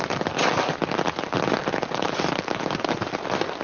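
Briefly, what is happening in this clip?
Heavy rain falling steadily, with many individual drops striking close by as sharp ticks.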